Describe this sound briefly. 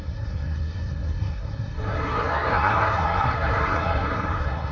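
Norfolk Southern diesel locomotive's multi-chime air horn on an approaching train.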